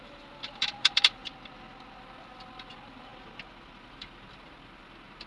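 Sharp metallic clicks, several close together about a second in and then scattered single ticks, from a hand tool working at the wiring of a dumper truck cab's electric motor. A faint steady whine runs underneath.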